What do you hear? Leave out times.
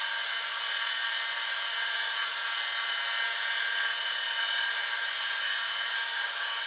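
Oil film-strength friction tester running: an electric motor turns a steel shaft against a metal test sample pressed on under a 1 kg lever load, lubricated with hot (100 °C) 10W-40 motorcycle oil. It gives a steady, high-pitched metal-on-metal rubbing whine of several tones over a low motor hum.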